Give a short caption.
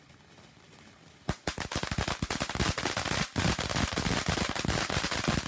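Burst of Color firework fountain burning.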